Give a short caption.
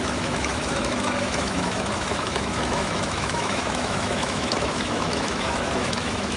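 Small artificial-rock decorative fountain: water pouring in a thin sheet from its spout and splashing into the basin below, a steady trickling with a faint steady hum underneath.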